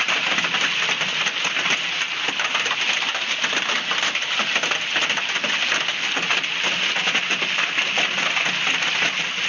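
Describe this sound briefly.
Hail and rain falling onto a wet asphalt driveway: a steady, dense clatter of many small hailstones striking the pavement.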